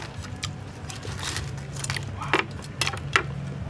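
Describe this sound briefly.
Knife cutting and hands tearing apart a crisp grilled duck over a wicker basket: a run of sharp clicks and cracks from the skin and bones.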